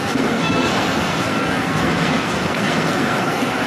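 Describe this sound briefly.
Nagasaki streetcar in a tram depot, humming steadily.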